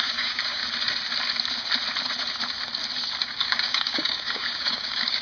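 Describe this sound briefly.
Salt being poured over live crayfish in a plastic bucket.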